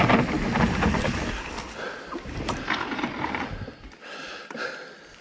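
Mountain bike ridden over a rooty dirt trail: the tyres rumble and the bike rattles, with sharp knocks as it hits roots. The rumble drops off about three and a half seconds in, leaving quieter ticking and rattling.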